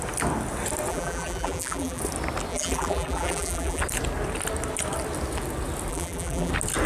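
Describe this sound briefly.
Close-miked eating sounds: a person chewing rice and fish curry eaten by hand, with many short, sharp mouth clicks and lip smacks.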